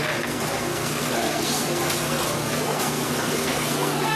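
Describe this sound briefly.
Busy buffet-line ambience: a steady low hum with background voices, and now and then the short clink of serving utensils against metal pans.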